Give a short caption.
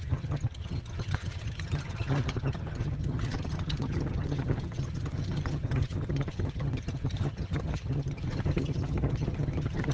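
Heavy wind rumble on the microphone of a camera riding on a harness-racing sulky moving at speed behind a trotting horse. It is steady and loud, laced with irregular knocks from the hooves and wheels on the dirt track.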